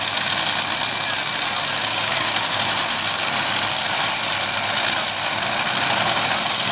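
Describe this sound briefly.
Two Top Fuel dragsters' supercharged nitromethane V8 engines running at the starting line, a loud, steady din.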